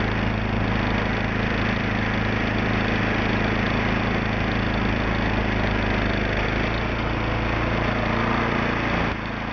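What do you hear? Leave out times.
Gasoline snowblower engine running steadily under load as it throws snow out of its chute.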